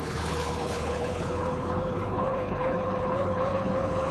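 Turbine engines of H1 Unlimited hydroplanes racing: a steady high whine, creeping slightly up in pitch, over a rushing noise.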